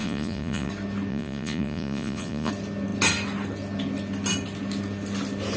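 Stainless steel plates and bowls clinking and scraping lightly as people eat with their hands, with two sharper clinks about three and four and a half seconds in, over a steady low hum.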